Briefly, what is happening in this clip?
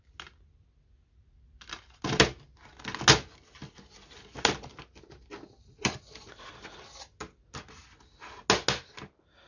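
Plastic DVD case and disc being handled: a run of sharp clicks and snaps with rustling between them.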